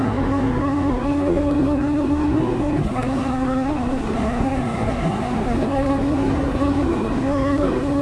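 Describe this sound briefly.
Yamaha MT-09's three-cylinder engine with a full aftermarket exhaust and a remap, pulling at full throttle with its pitch climbing slowly.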